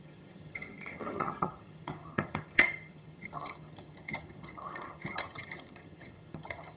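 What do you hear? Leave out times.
Measuring cups being handled and set down on a kitchen countertop: a run of light clacks, taps and rustles.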